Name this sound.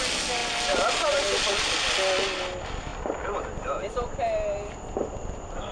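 firework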